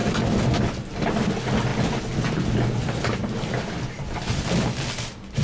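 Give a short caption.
Packaging trash being pressed down into a bin.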